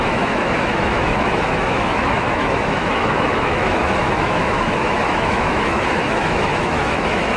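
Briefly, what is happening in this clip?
Hurricane eyewall wind blowing at a steady, loud level, with gusts close to 130 mph, heard from inside a building through an open doorway.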